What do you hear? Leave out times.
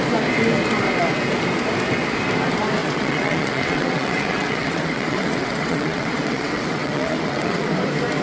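Three-rail O gauge model train rolling past on the layout.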